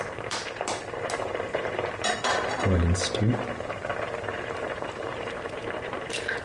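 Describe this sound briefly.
Coconut milk stew bubbling at a steady boil in a steel pot. Several sharp clicks and taps are heard while eggs are cracked into it.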